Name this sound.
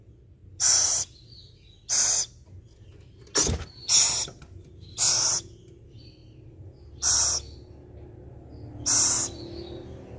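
owl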